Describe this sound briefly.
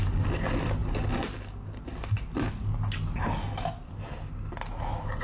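Hard frozen ice treats bitten and crunched close to the microphone, a rapid series of crisp, cracking bites with chewing between them.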